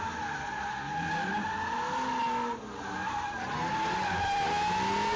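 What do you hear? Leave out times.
BMW 3 Series (E36) saloon sliding sideways through a cone slalom: its tyres squeal in long, wavering screeches while the engine revs rise and fall again and again. The squeal breaks off briefly a few times as the car straightens between turns.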